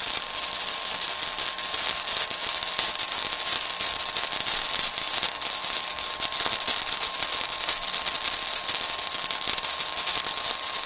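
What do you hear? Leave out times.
Flux-core wire welder arc crackling steadily as a continuous bead is run along the seam of a sheet-metal patch plate.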